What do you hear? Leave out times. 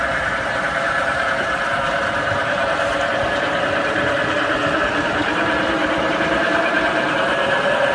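Garden-scale electric model train running on its outdoor track.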